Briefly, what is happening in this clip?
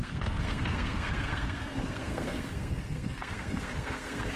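Wind noise on a mountain bike's handlebar camera microphone, mixed with the bike's tyres rolling over dirt and loose gravel, its loudness swelling and dipping unevenly over the rough trail.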